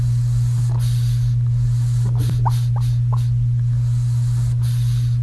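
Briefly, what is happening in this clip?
A steady low hum, level throughout, with a few faint, short high squeaks over it.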